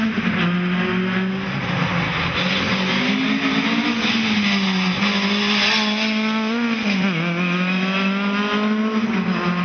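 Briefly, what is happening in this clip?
Ford Escort BDA rally car's Cosworth BDA twin-cam four-cylinder engine driven hard: its pitch climbs under acceleration and drops back again and again as the driver shifts gears and lifts off for corners.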